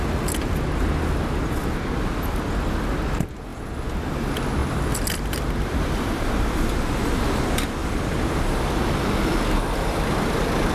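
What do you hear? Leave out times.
Bicycle riding heard through wind on the microphone.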